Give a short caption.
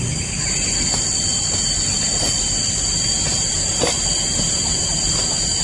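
Steady high-pitched drone of forest insects.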